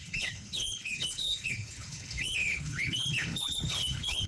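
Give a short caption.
Oriental magpie-robin (kacer) singing: two loud bouts of rapid, varied whistles, slurs and chirps.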